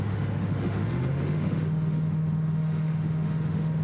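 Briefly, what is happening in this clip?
Pickup truck driving on the highway, heard from inside the cab: a steady engine drone over tyre and road noise.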